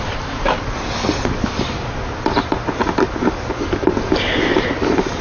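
Irregular small clicks and taps of a Phillips screwdriver turning screws into a motorcycle windshield's mounting bracket while hands handle the screen and hardware, coming more often about halfway through.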